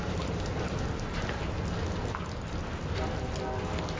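CSX freight train's boxcars rolling past: a steady rumble and rattle of wheels on rail, with scattered clicks.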